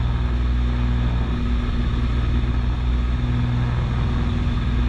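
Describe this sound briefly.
Cabin noise of a Beechcraft Baron 55 in flight: its twin piston engines and propellers drone steadily.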